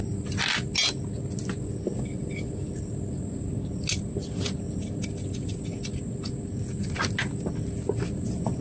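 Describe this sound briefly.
Scattered clicks and knocks of plastic and metal chainsaw parts being handled and fitted together as the saw's handle and body are reassembled.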